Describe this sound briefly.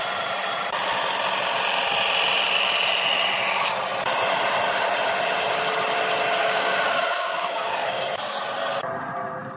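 Band saw running, its blade cutting a curved line through a wooden board with a steady hiss.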